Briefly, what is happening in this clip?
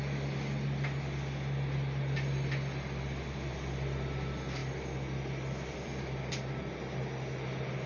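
A steady low mechanical hum over a background of rumbling noise, with a few faint clicks.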